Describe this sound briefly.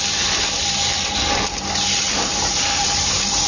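Steel drawer slide rails clattering and scraping against each other as they are fed by hand through a drawer slide assembly machine, with a steady machine hum underneath and a hiss that swells and fades several times.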